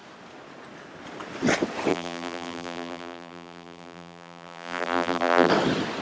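Sea swell surging and washing against a rock ledge, with a larger wave washing up over the rocks about four and a half seconds in. A couple of short knocks sound about one and a half seconds in.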